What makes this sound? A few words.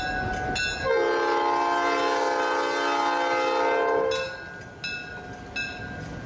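train horn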